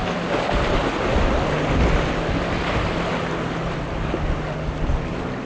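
Jet ski engine running steadily at low revs, over wind on the microphone and the wash of surf.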